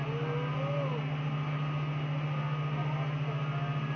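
Steady low hum of water-pumping machinery running without a break, its level pulsing evenly.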